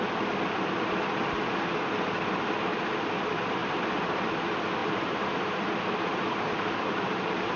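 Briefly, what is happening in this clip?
Steady, even background noise with a faint hum and no distinct events.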